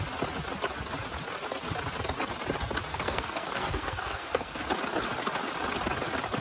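Steady rain falling, a dense patter of drops, cutting in abruptly just after the start.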